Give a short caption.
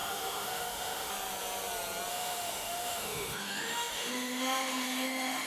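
Small high-speed rotary tool with a cleaning bit running, its whine dipping in pitch and recovering as it is pressed into the cast-iron brake caliper's piston bore, over several edited takes.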